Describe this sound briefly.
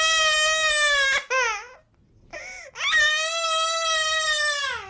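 Eight-month-old baby crying hard.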